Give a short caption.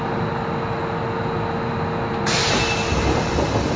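Inside an Osaka Municipal Subway Series 10 car standing at a station: a steady hum.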